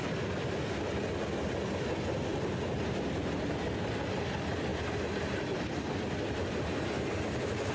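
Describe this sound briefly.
A BNSF manifest freight train's cars (boxcars, lumber flatcars and tank cars) rolling steadily past at trackside: a continuous, even noise of steel wheels on rail.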